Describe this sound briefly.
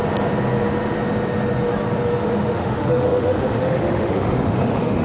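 Cabin noise inside an Airbus A320 airliner taxiing: the jet engines' steady hum and rush.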